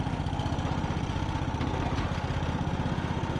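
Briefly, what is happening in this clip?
Briggs & Stratton 15.5 hp engine of an MTD Yard-Man four-wheel-steering lawn tractor running steadily as the tractor drives along.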